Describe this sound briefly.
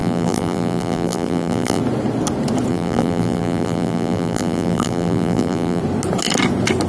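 A small screwdriver turning a screw through a 3D-printer hotend's heat block into the heat sink's threads.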